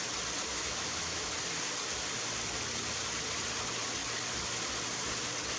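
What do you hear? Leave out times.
Small waterfall cascading over rocks into a pool: a steady, unbroken rush of water.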